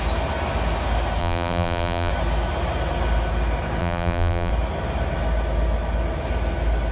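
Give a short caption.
Hitachi Azuma passenger train pulling slowly into a platform: a steady low rumble and running hum with several steady tones, growing a little louder as the train draws alongside.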